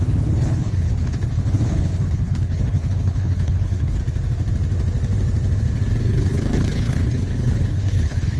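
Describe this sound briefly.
Kawasaki Brute Force 750 ATV's V-twin engine running at low revs as the quad crawls through mud, its pitch rising and falling slightly with the throttle.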